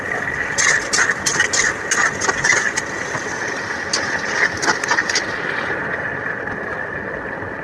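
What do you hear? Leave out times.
A spoon scraping and clicking against a cooking pot while stirring a thick chicken and soya chunk curry, over a steady hiss.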